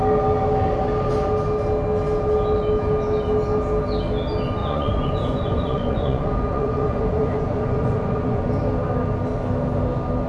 lisbon goethe institut - sound installation
sound installation in the garden of goethe institute